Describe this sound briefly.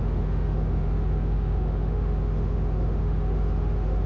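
Crane engine running steadily with a constant droning hum, while wind buffets the microphone.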